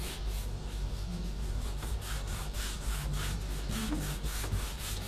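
A sponge scrubbed back and forth across painting paper on a wooden board, a quick run of rubbing strokes at about three a second, spreading wet yellow paint.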